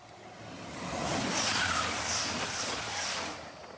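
Hitachi Azuma high-speed train passing through the station at speed. Its rush of wheel and air noise swells, holds loud for about three seconds, then fades as it goes by.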